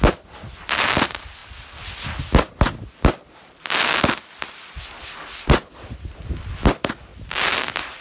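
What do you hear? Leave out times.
Atom Smasher 200-gram consumer firework cake firing.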